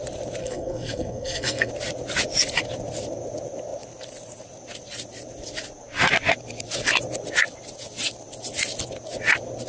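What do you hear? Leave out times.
Glossy slime squeezed, stretched and pulled out of plastic cube molds by hand, making clusters of sharp clicks and pops.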